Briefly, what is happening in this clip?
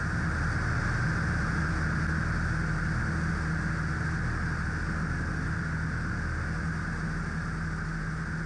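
Single-engine floatplane in cruise flight: a steady engine and propeller drone with wind rushing past the aircraft.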